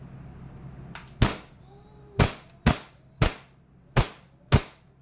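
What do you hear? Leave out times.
EMG Pit Viper gas blowback airsoft pistol firing eight single shots, each a sharp crack.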